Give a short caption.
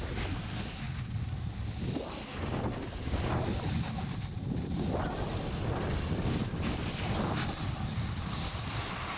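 Heavy wind rush buffeting a pole-mounted action camera's microphone during a fast descent down a ski slope, gusting unevenly.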